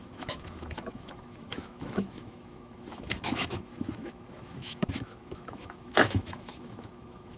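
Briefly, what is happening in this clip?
Leather lace being drawn through the lace holes of a baseball glove with a lacing needle: irregular short rasps of lace rubbing through leather.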